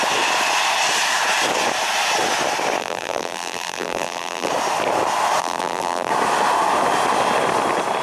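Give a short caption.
Boeing 737 airliner's jet engines running at taxi power as it rolls past, a steady loud rushing whine.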